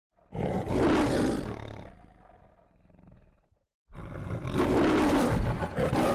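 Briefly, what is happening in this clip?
Two loud lion roars in the manner of the MGM logo.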